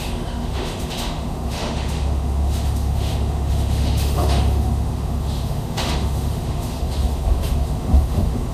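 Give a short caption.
Scattered knocks, clicks and clunks from someone moving about a boat and handling gear.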